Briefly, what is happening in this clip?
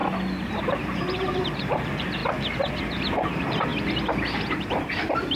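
A brood of baby chicks peeping in quick, high, overlapping chirps as they feed, with a mother hen clucking low now and then.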